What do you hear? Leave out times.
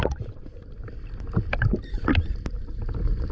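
Water sloshing, bubbling and splashing around an action camera as it is carried underwater and breaks the surface, over a muffled underwater rumble, with frequent short splashes throughout.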